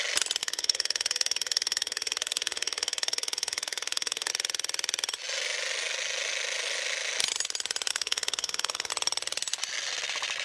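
Electric demolition hammer (VEVOR 3500 W) with a bull-point chisel, rapidly hammering into a concrete slab. It strikes in two long runs with a short let-up a little past the middle.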